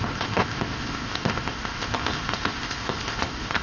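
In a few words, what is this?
dripping water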